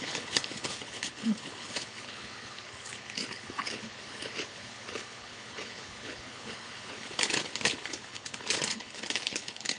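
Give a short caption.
A person chewing a mouthful of kettle-cooked sea-salted potato chips close to the microphone.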